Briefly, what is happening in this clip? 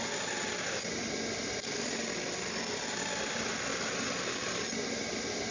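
Electric workshop grinding machines and motors running with a steady hum and whir; the sound changes abruptly a few times.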